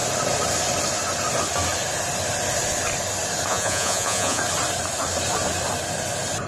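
Tomato puree sizzling hard as it hits hot oil and cumin seeds in an aluminium pressure cooker, a steady loud hiss of frying and steam. It stops abruptly near the end.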